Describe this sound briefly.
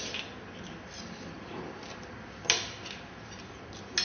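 Archery equipment handling between shots: light clicks and rattles of bow and arrow.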